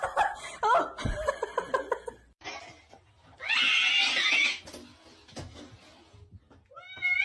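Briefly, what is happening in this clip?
A cat yowling in long wavering cries.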